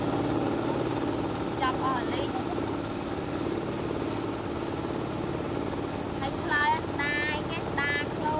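Steady drone of a boat's motor. A woman speaks over it briefly about one and a half seconds in, and again through the last three seconds.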